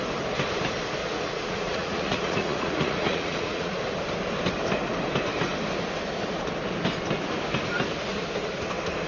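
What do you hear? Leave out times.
Royal Hudson 2860 steam excursion train rolling past, its wheels clicking over the rail joints.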